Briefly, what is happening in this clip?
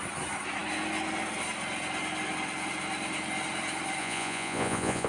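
A vertical band sawmill running and ripping a slab of hard tropical timber lengthwise: a steady machine drone with a few sharp knocks.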